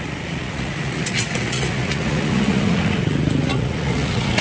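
Road traffic close by: a motor vehicle's engine running, its low rumble swelling about halfway through. A few light clicks come about a second in and again near the end.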